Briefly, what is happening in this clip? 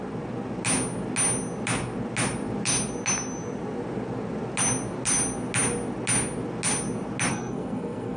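Hand hammer forging a hot Damascus steel blade on an anvil.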